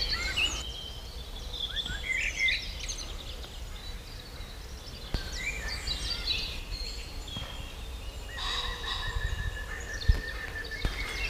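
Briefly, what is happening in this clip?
Songbirds singing and calling with many short chirps and trills, over a low wind rumble on the microphone.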